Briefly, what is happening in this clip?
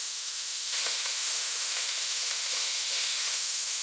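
Spice-rubbed chicken breasts sizzling as they sear in hot oil in a cast-iron Dutch oven.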